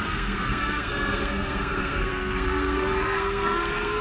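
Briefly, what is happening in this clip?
Sport-bike engines running at road speed, their revs rising and falling in slow swells, over a steady low wind rumble on the microphone.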